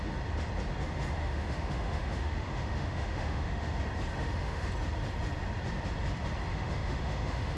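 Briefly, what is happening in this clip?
Freight train of open steel box wagons rolling past close by: a steady, loud rumble of wheels on rail with repeated clickety-clack as the wheels run over the rail joints.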